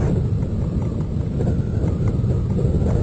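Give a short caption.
Steady low rumble and buffeting picked up by the microphone of a high-altitude balloon payload's onboard camera, with irregular faint knocks.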